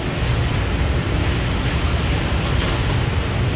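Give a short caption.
Superfici Mini automatic spray finishing machine running: a steady low hum of motors and air extraction under a high, airy hiss.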